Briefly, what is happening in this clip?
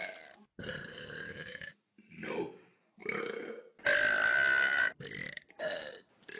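A string of loud burps from several young women, one after another with short breaks between.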